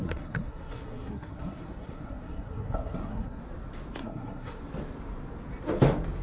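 Footsteps and scattered knocks on the plate aluminium deck of a boat, with two louder clunks about five and a half seconds in and near the end, over a steady low rumble.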